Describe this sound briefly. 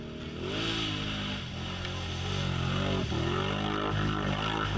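Can-Am Outlander ATV engine revving hard as its tyres churn through a deep mud and water hole, the quad bogged and needing a push.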